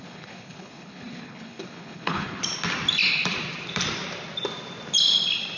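A basketball being dribbled on a hardwood gym floor, sharp bounces about every half second starting a little over one and a half seconds in, with sneakers squeaking on the floor, the loudest squeak near the end.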